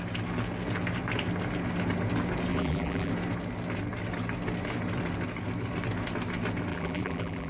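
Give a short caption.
Meat with wood-ear and beech mushrooms sizzling in a hot frying pan as they are stirred and mirin is added.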